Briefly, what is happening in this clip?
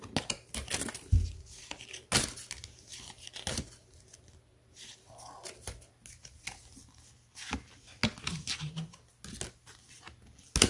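Paper wrapper of a handmade trading-card pack being torn and the cards handled: a scattered run of crisp tearing, rustling and snapping sounds.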